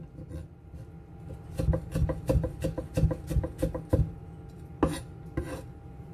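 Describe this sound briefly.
Chinese cleaver chopping garlic cloves on a wooden cutting board: runs of quick knocks separated by short pauses.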